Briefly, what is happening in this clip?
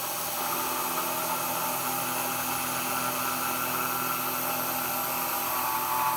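CNC-converted Bridgeport milling machine cutting hot-rolled steel with a half-inch three-flute carbide end mill, a steady cutting whine and hiss.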